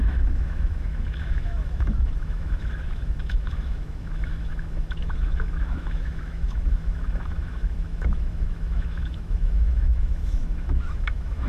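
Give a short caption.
Canoe paddles dipping and pulling through lake water, with small splashes and occasional short knocks. Wind rumbles on the microphone throughout.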